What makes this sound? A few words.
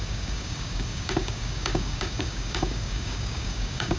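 calculator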